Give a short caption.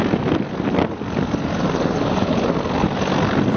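AH-64E Apache attack helicopters running on the ground, with their main rotors turning and their twin turboshaft engines running: a loud, steady rotor and turbine noise.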